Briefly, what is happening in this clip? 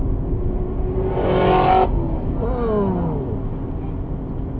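Police siren wailing in slow cycles: the pitch rises quickly, holds.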